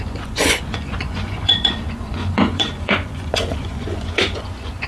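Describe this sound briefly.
Close-miked eating sounds: soft chewing and small wet mouth clicks.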